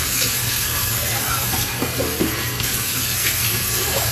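Bathroom tap running steadily into a sink, with water splashing as a face is rinsed off by hand.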